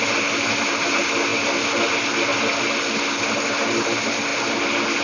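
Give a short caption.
Hot air rework station blowing a steady hiss with a faint high whine, heating a board fuse until its solder melts so it can be lifted off.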